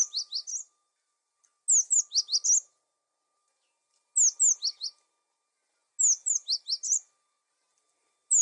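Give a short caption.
Cinereous tit (gelatik batu) singing.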